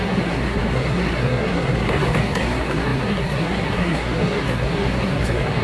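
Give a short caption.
Steady, even background rush of noise.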